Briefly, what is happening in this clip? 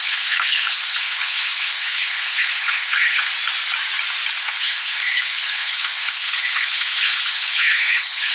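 Outdoor ambience of calling insects: a steady high hiss with many short chirps and clicks scattered through it.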